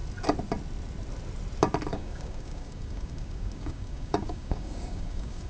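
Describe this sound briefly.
Soldering iron melting solder onto through-hole header pins, giving faint, irregular ticks and small crackles, over a low steady hum.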